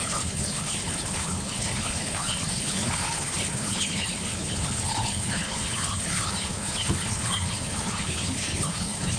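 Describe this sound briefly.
Outdoor rural ambience.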